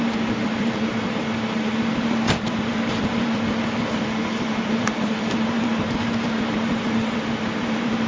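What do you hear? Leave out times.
A steady machine hum over a constant hiss, with a few faint clicks.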